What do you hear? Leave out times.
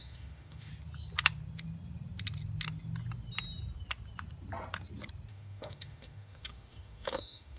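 Small metallic clicks and taps of a screwdriver and carburetor parts being handled during reassembly.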